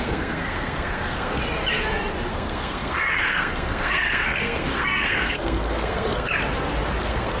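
A crow cawing about five times, the loudest call about three seconds in, over a steady low outdoor rumble.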